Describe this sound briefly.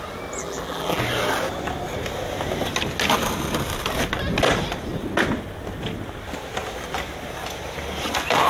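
Skateboard wheels rolling on concrete, broken by about a dozen sharp cracks of the board striking the ground, several of them in quick pairs.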